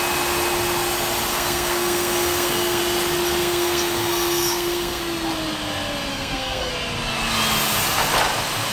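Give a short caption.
Fendt tractor pulling a Horsch corn planter.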